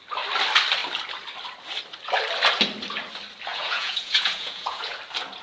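Wellington boots wading through shallow, muddy floodwater, each step a slosh and splash, roughly one a second.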